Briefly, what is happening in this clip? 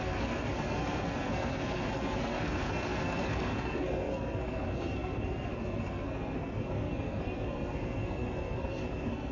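Class 20 diesel locomotive's English Electric engine running, a steady drone with a high whistle over it.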